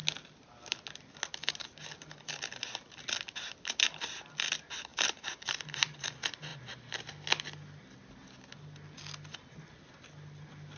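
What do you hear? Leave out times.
Small spring-loaded snips cutting fabric backed with Bondaweb paper: quick runs of crisp snips mixed with crinkling of the paper backing.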